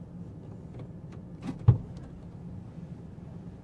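Steady low hum of an idling vehicle, with two light clicks and then a single sharp knock just under two seconds in.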